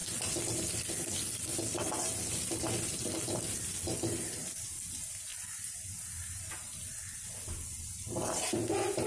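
Coriander seeds, cumin and curry leaves sizzling in a little hot oil in a pan while a spatula scrapes and stirs them, the spices being fried for tempering. The stirring eases off about halfway and picks up again near the end.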